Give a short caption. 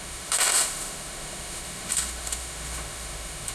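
Scattered light clicks and taps of hard laptop parts knocking together as a MacBook Pro logic board is lifted and handled inside its case.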